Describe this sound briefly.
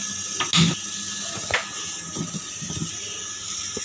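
Steel pot of jaggery and water being handled: a few scattered metallic clinks and knocks.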